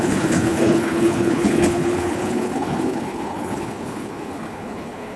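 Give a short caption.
Electric commuter train pulling away: its motor whine climbs steadily in pitch as it gathers speed, over the rumble of wheels on rail.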